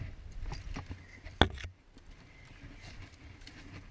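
Scuffs, scrapes and knocks of a caver climbing a rocky dirt slope on a rope, with low rumbling from the body-worn camera. One sharp, loud knock comes about one and a half seconds in.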